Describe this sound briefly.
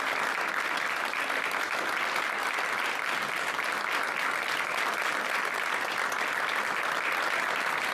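Audience applause: many hands clapping in a dense, steady stream.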